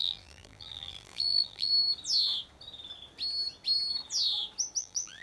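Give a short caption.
Caged goldfinch mule, a goldfinch × canary hybrid, singing its brains out: loud phrases of rising sweeps and fast, held trills, repeated again and again with short breaks between them.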